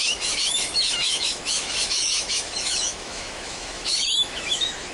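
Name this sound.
songbirds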